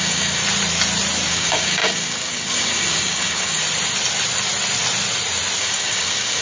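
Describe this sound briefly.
Marinated chicken pieces frying in oil in a pan on a low flame: a steady, gentle sizzle.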